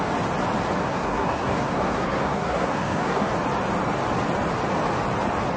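Steady jet aircraft noise: an even rushing hiss with a thin, constant high whine above it.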